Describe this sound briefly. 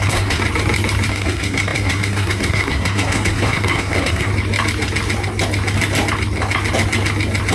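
Spinning wheel running steadily as silk and merino are plied together: an even whirr with fine, rapid clicking.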